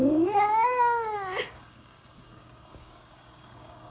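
A domestic cat giving one long, drawn-out meow of about a second and a half, its pitch rising, holding, then sliding down before a short upturn at the end.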